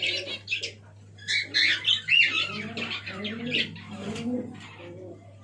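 Young fantail pigeons (squeakers) peeping in quick high squeaky series, with lower pigeon cooing underneath. The calls come in bunches, loudest from about a second and a half to three seconds in.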